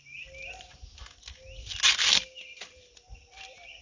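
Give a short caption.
Hands rubbing and pulling the silks off a shucked ear of sweet corn: brief rustling scrapes.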